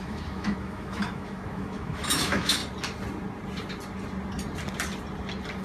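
Scattered light knocks and scrapes as an outdoor split air-conditioner unit is set down and shifted into place on the metal bars of a support stand, the busiest knocks about two and a half seconds in, over a steady low hum.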